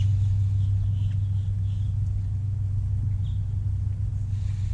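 Steady low hum of the boat's electric trolling motor running at slow speed.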